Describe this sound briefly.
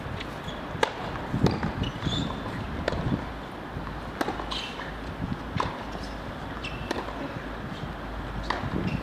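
Tennis rally on a hard court.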